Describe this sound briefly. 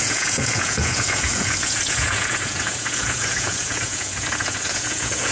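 Potato sticks frying in hot oil in a nonstick pan.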